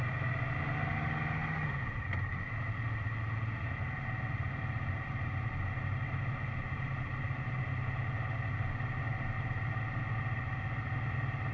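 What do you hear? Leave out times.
Motorcycle engine running under way, heard from on the bike.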